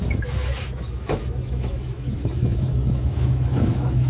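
Steady low vehicle rumble, with a single sharp click a little over a second in.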